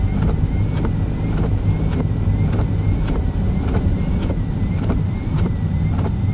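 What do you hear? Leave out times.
Car interior at low speed: a steady low rumble of engine and tyres.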